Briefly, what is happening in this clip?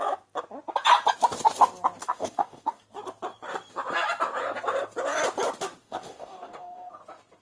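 Hybrid chickens squawking and clucking loudly as they are caught and handled. There are two loud spells.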